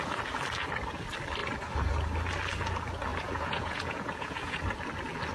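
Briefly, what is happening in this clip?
Steaming geothermal pool boiling, with a steady hiss and many small irregular pops and crackles.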